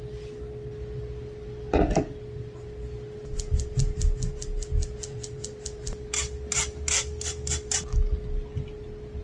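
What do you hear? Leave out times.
Cake flour being sifted through a metal mesh sieve into a glass bowl, the sieve tapped in a run of quick even ticks.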